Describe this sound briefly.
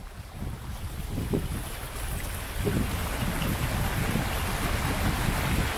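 Wind gusting across the camera microphone: an uneven rushing rumble that rises and falls.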